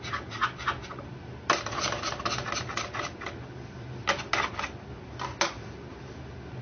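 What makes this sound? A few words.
bench scraper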